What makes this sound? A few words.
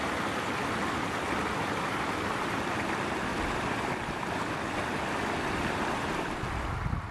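stream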